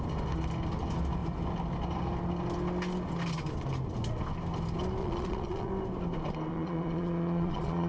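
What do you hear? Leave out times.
Rally car engine heard from inside the cabin, driven hard along a gravel stage.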